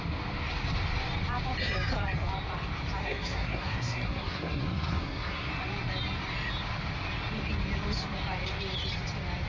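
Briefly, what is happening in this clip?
Steady low rumble of road and engine noise inside a moving vehicle's cabin, with a woman's voice talking over it.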